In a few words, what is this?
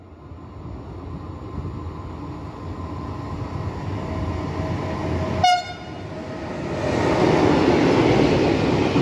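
freight train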